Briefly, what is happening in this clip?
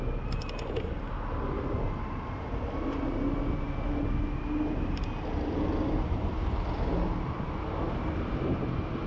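City road traffic: the deep rumble of a diesel double-decker bus passing.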